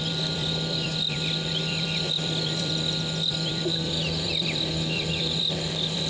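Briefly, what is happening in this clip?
Night chorus of crickets and other insects: a regular run of chirps, with many fainter, higher chirps over it, and a steady low hum underneath.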